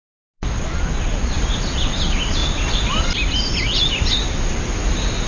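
Songbirds chirping faintly, a quick run of short rising and falling notes and a held high note near the end, over a low steady rumble of outdoor ambience; it starts under half a second in after silence.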